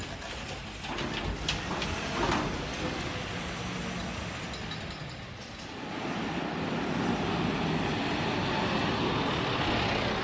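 Mercedes Econic 2635 garbage truck with an MUT rear-load press at work. A metal clank and a few knocks come as a steel container meets the rear lifter, over the truck's running engine and hydraulics. About five and a half seconds in, a steadier, louder mechanical running noise takes over.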